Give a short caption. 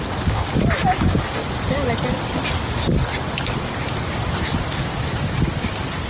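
Two puppies play-wrestling on grass, making scattered short animal noises.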